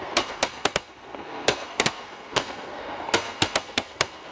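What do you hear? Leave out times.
Consumer aerial fireworks going off in a rapid salvo.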